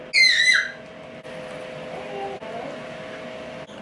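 A brief high-pitched squeal that falls in pitch, about a third of a second in, followed by a steady low electrical hum.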